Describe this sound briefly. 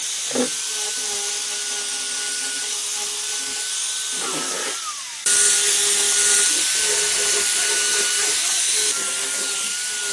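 Electric angle grinder with a sanding disc running and sanding the edges of pine boards: a steady high motor whine over the hiss of the abrasive on wood.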